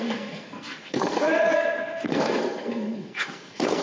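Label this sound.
tennis rally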